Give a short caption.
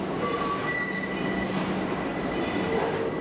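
R62A subway train's steel wheels squealing as it creeps around the tight South Ferry loop curve, high steady squeal tones coming and going over the continuous running rumble, with occasional clacks from the rail joints.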